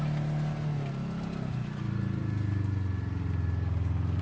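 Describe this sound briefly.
Kawasaki Teryx KRX 1000 side-by-side's parallel-twin engine running under load while the machine pushes through deep snow.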